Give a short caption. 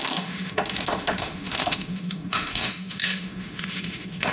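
Light metallic clicks and clinks of a 5 mm hex key turning the brake-pad retaining screws out of a Honda GL1500 Gold Wing's front brake caliper, coming in irregular runs, over a steady low hum.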